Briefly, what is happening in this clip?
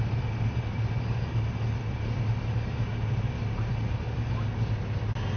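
Low engine rumble of muscle cars rolling past slowly at low revs, a Holden Torana and red Holden Commodores.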